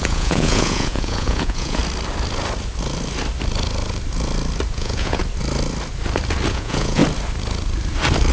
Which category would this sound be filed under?
Sound effects > Animals